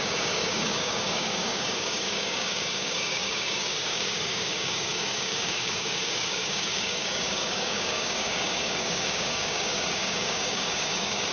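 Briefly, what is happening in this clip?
Roasted peanut skin peeling machine running at a steady level, giving a loud, even, hissing machine noise while peeled kernels pour out.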